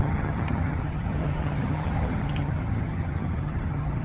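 Steady, low outdoor background rumble with no distinct event, and a few faint clicks about two and a half seconds in.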